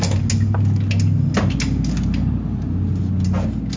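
A door being pushed open with a sharp knock, followed by a few lighter knocks and clicks, over a steady low hum.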